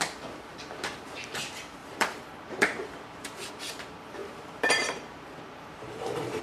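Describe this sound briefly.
Potters working clay and handling hard tools.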